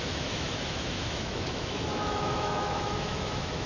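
Steady outdoor background hiss, with a faint held pitched tone for about a second and a half near the middle.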